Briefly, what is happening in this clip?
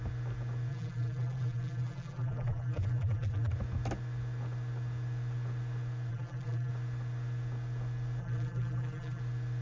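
Typing on a computer keyboard in two short bursts of rapid key clicks, with a few single clicks besides, over a steady low electrical hum.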